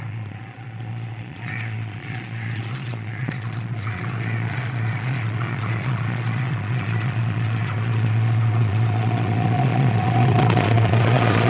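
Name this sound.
passenger train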